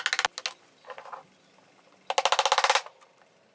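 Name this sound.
table saw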